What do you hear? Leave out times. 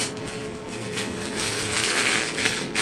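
Thin translucent disposable gloves rustling and crinkling in irregular bursts as they are pulled onto the hands.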